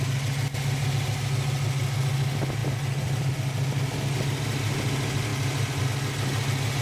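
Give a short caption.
Chevrolet 283 small-block V8, fitted with aftermarket headers, idling steadily.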